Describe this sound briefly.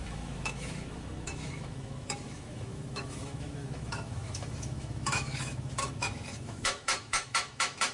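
Two metal spatulas clattering and scraping on a large flat steel griddle (tawa) as food is chopped and tossed, over steady sizzling.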